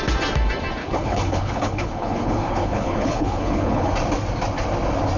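Passenger train running on metre-gauge track, a steady rumble and rush with wheels clacking over the rail joints.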